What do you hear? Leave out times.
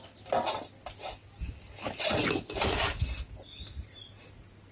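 Chicken rice being served with a metal spatula from a metal cooking pot onto a stainless steel plate: several short scrapes of metal on metal, and rice dropping onto the plate.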